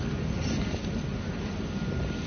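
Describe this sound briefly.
Tour boat under way: a steady engine rumble with wind buffeting the microphone and water washing past.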